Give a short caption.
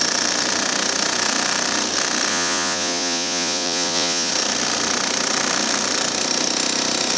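Hand-held electric demolition hammer (concrete breaker) running continuously as it breaks up concrete.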